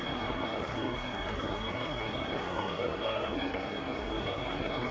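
Motorised handling machinery running steadily while a steel EMCAL supermodule is moved into its insertion tool: a continuous mechanical noise with a thin, steady high whine over it.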